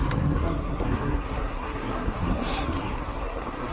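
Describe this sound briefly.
Wind rushing over the microphone and the tyres of a bicycle rolling on tarmac while riding, a steady low rush with a faint hum.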